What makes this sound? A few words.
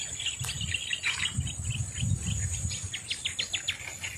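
footsteps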